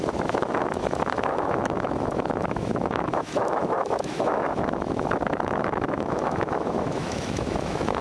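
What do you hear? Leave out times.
Wind buffeting the camera's microphone in a parasail flight.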